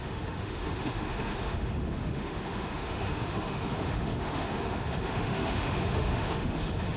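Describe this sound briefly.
Debris flow of mud and boulders rushing down a gully.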